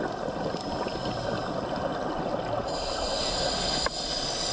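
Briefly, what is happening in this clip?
Scuba diver breathing through a regulator, heard through an underwater camera housing.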